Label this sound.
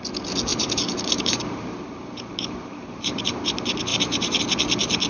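metal on glass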